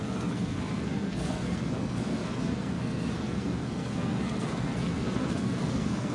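Steady background hum and noise, with a low droning hum throughout and a brief hiss about a second in.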